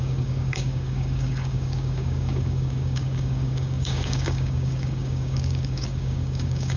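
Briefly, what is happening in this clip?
Homemade slime being handled, with a few scattered soft squishes and short, sharp clicks over a steady low hum.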